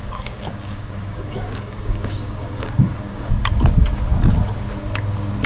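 A man chewing a grilled small bird, bones and all, with scattered crunches and smacks that cluster about three to four and a half seconds in, over a steady low motor hum.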